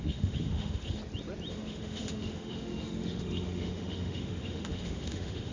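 A steady train of short, high chirps, each rising slightly, repeating about three or four times a second from a small calling animal, over a low outdoor rumble.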